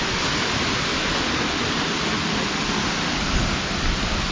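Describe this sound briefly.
Wind.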